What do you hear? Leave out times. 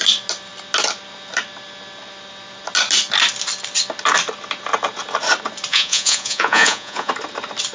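Hard plastic spacers and steel bar clamps being set against wooden strips on a workbench: irregular light clicks and clacks, gathering into denser rattling bursts several times.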